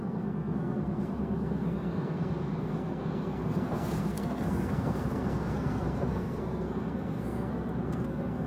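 Steady road and engine noise heard from inside a moving car, swelling slightly about three and a half seconds in as another car passes close alongside.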